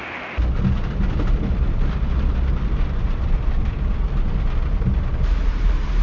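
Rushing floodwater for a moment, then, from about half a second in, a loud, steady low rumble of a car driving, heard from inside the cabin.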